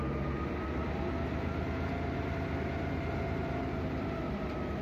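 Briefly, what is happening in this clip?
Pakistan Railways GMCU-15 diesel locomotive running close by: a steady low engine rumble under a steady whine.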